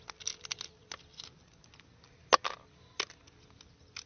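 Eggshell cracking and snapping as fingers pick pieces off an unhatched chicken egg: an irregular run of small sharp clicks, the loudest about two and a half seconds in.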